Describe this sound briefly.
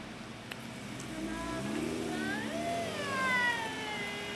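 Indistinct voices at intervals over a steady low hum of vehicle engines and road traffic.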